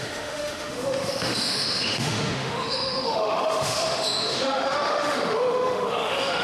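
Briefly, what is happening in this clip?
Indoor futsal game: players shouting to one another over the knocks of the ball being kicked and bounced on the court, echoing in a large hall.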